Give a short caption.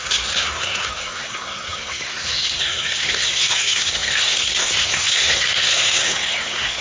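Water trickling and splashing from the mouth of a PVC pipe while cloth baby nappies are hand-scrubbed under the flow, with irregular wet splashes and slaps.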